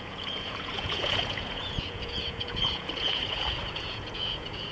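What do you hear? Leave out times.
Boat engine running steadily over wind and water noise on choppy sea.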